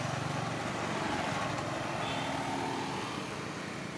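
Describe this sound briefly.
A motor vehicle passing on the road.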